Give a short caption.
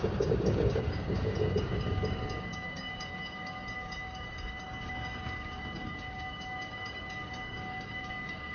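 Dutch level-crossing warning bell ringing rapidly and without a break, signalling an approaching train while the barriers come down.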